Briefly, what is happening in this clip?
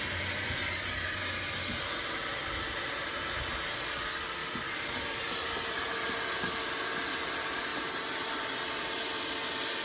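Shop vacuum running steadily as its hose nozzle is worked over a car's door panel and floor carpet. Its motor whine shifts slightly in pitch now and then, and there are a few small low knocks.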